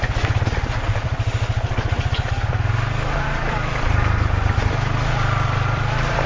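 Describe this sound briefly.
Yamaha Vixion's single-cylinder four-stroke engine running steadily at low revs under way, a low note made of rapid, even firing pulses.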